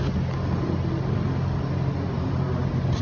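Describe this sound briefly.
Lift-bridge span machinery running with a steady low drone and hum while the lift span is lowered to close the deck.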